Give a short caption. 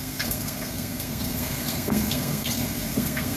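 Sliced garlic frying in a pan of hot oil, a steady sizzle and bubbling, with a spatula knocking and scraping against the pan several times.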